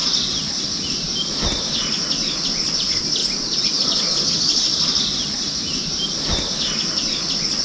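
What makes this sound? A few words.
insects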